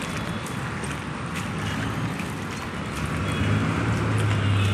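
Footsteps in flip-flops wading through shallow floodwater on a street, sloshing and splashing, over a low steady hum that grows louder near the end.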